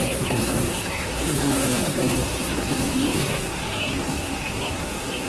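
Hummingbirds feeding and chasing: the buzzing hum of their wings, with many short, high chips scattered through it and a louder rush of wings about one and a half seconds in.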